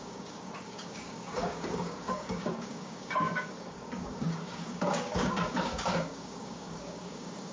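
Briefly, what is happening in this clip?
Kitchen dishes and pans being handled: scattered knocks and clinks.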